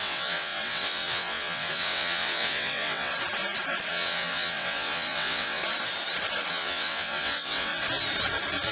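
High-speed dental handpiece whining steadily as its bur cuts the side of a central incisor during proximal reduction for a crown preparation. The pitch dips briefly again and again as the bur bites into the tooth under load.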